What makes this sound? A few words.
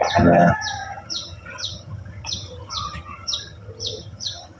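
bird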